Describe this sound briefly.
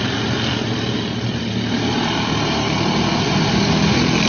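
Dirt-track race cars running laps together.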